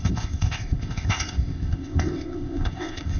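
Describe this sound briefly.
Tent-frame poles knocking and clinking against each other as they are handled and sorted, in a few separate sharp clanks.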